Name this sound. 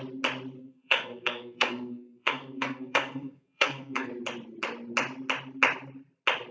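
hand clapping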